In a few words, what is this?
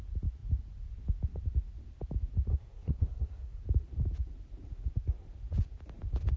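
footsteps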